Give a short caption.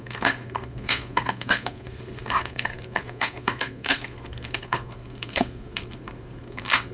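Scattered clicks and short bursts of tearing and crinkling as the seal on a brand-new jar of aloe vera gel is picked at and torn off.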